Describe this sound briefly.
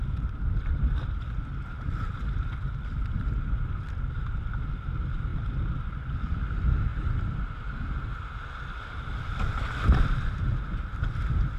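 Kayak moving through river rapids: steady rushing water with wind buffeting the microphone, and a few sharp splashes of the paddle blade.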